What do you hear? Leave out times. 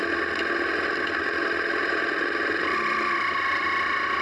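Motorcycle riding on a wet road: the engine runs steadily under a loud rush of wind over the microphone.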